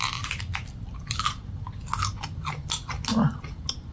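A man bites into a raw green seven-pot pepper with a sharp snap right at the start, then chews it with irregular crisp crunches.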